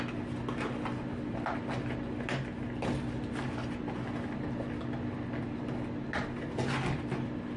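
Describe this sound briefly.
A cardboard snack box and a wrapped snack bar being opened by hand: irregular crinkling, rustling and sharp clicks of packaging, in several busy spells.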